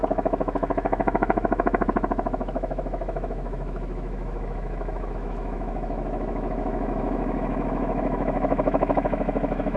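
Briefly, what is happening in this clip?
Boeing CH-47 Chinook tandem-rotor helicopter flying low on approach: the rapid beat of its two rotors with the sound of its twin turboshaft engines.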